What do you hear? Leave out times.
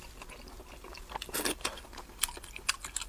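Close-up eating of spicy seafood: steady irregular chewing and biting with crunchy, wet mouth sounds, and a few louder bites or sucks scattered through.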